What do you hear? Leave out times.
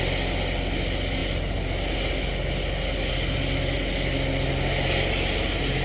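Cat 349F hydraulic excavator's six-cylinder C13 diesel running steadily under working load as it digs and swings its boom. Its low engine note shifts now and then as the load changes.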